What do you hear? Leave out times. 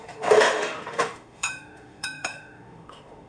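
Utensils clinking and scraping against a bowl as fried instant noodles are stirred.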